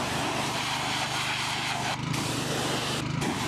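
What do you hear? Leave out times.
Pressure washer running steadily, with a low motor hum under the loud hiss of its water jet washing down a dirt bike.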